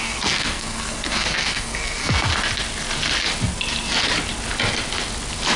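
Slow footsteps on a stony cave floor: irregular scuffs and clicks, a couple a second, with a faint steady hum underneath.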